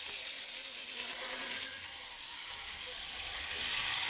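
Model diesel locomotive 8181 and its coal hopper wagons rolling past on the track, its motor whirring and the wheels running on the rails. The sound dips about two seconds in and grows louder again near the end as the wagons pass close by.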